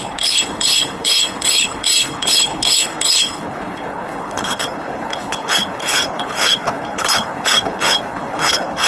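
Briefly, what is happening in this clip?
Steel wire dart tip being sharpened by hand on a flat abrasive grinding wheel.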